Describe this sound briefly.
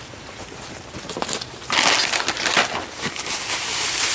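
Soft-sided cooler being opened and rummaged through.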